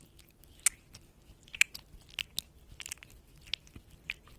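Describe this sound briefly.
Hands massaging lotion into a hand and wrist close to the microphone.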